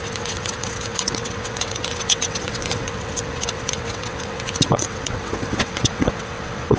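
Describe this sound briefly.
Small light clicks and taps of thin wooden and card model-kit parts being picked up and handled on a cutting mat. They come scattered.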